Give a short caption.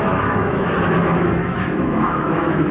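Jet airliner flying overhead: a steady engine rumble that slowly fades as the plane moves away.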